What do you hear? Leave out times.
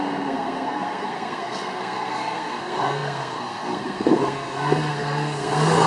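Car engines running.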